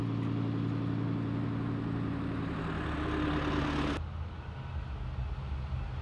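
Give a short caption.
Car engines running at low revs as cars drive slowly past one after another, each growing louder as it comes close.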